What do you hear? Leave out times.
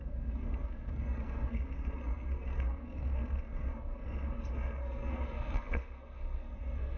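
Vehicle travelling, with road and wind noise.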